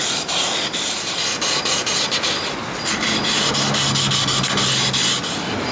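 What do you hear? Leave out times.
Scotch-Brite pad rubbing out the lacquer finish on a clock case with wet rubbing compound, in quick back-and-forth strokes.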